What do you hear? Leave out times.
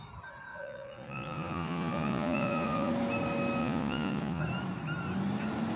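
Birds chirping and calling.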